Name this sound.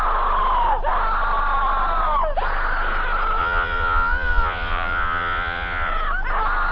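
screaming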